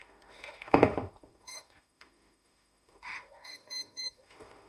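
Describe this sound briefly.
Brushless ESC beeping through its outrunner motor after power-up.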